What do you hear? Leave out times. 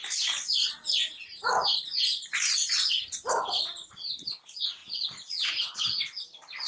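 Small birds chirping rapidly and continuously, many high short calls overlapping, with a few short lower calls mixed in.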